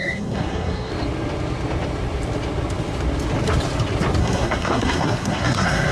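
Ram ProMaster van driving on a dirt road, heard from inside the cab: a steady rumble of tyres and engine with a few knocks and rattles from the rough surface. A short steady tone sounds at the very start.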